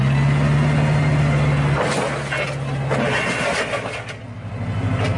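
Propane-powered Clark forklift engine running steadily, with a few knocks and clatter in the middle as a bundle of lumber is set down off the forks. Near the end the engine settles into a low, pulsing idle.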